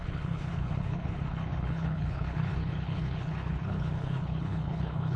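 Triumph inline-triple motorcycle engine running at steady revs under way, with an even rush of wind and road noise over it.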